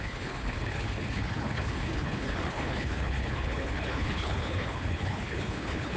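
Steady low rumble and hum of bakery machinery running on the production floor.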